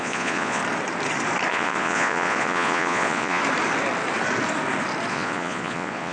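Ice hockey game sounds in an arena: a steady wash of rink and crowd noise with a few sharp knocks, the loudest about one and a half seconds in.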